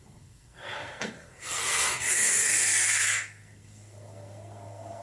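A hard, hissing draw on a rebuildable dripping atomizer fitted with a micro Clapton helix zipper coil, loudest for about a second and a half, followed by a softer breathy exhale of the vapour cloud.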